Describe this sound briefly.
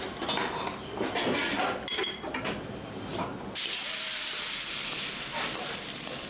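Light clinks of dishes and a spoon on a serving tray.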